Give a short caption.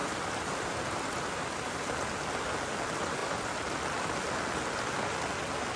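Heavy rain falling steadily on the ground and surrounding surfaces, an even unbroken hiss of drops.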